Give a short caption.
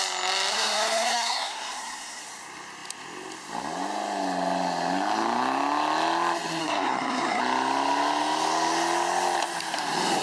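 A string of performance cars accelerating hard past one after another, engines revving up through the gears, including a Mercedes C63 AMG's V8. The loudness swells as each car passes and dips between them.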